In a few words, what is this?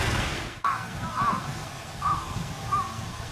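bird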